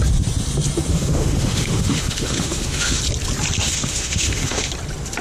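Running water trickling and splashing as a fish fillet is rinsed on a cleaning table, with small taps and splashes of handling.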